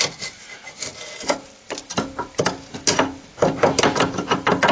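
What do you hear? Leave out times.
A Honda Civic crankshaft pulley being worked off its shaft with a steel pry bar: metal knocks, clicks and scraping as the bar levers against the pulley and the pulley is rocked loose.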